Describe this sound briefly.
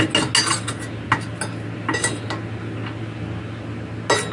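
Metal kitchen utensils clinking and scraping against dishware.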